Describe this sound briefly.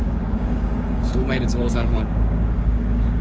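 Steady low rumble of a car's road and engine noise, heard from inside the cabin while driving.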